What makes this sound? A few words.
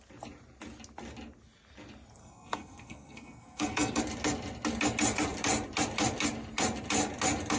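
wooden spoon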